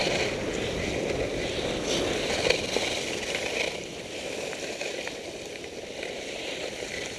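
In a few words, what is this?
skis on snow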